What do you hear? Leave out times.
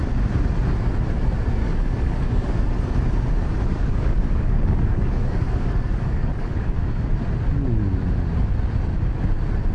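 Wind rush and engine drone of a Kawasaki Versys 1000 motorcycle at road speed, heard through a helmet-mounted microphone as a loud, steady low rumble.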